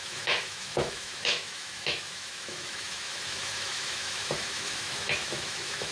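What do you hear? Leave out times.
Food sizzling in a frying pan with a steady hiss while a utensil stirs it, knocking sharply against the pan many times in quick runs.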